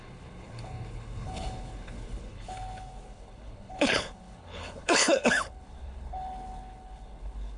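A person coughing: one hard cough about four seconds in, then a quick run of three coughs a second later, over a low steady rumble with a faint tone that comes and goes.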